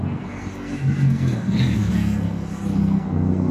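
A car engine running close by on the street, a low hum that grows louder about half a second in and shifts in pitch, over faint traffic noise.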